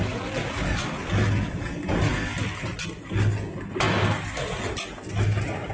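Popcorn packing machine running: loose popcorn rattling and pouring through its stainless steel feed chute and bowl, with a low electric hum that switches on and off every second or two.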